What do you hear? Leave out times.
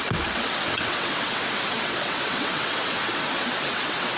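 Steel hatchet poll hammering a wooden tent stake into the forest floor.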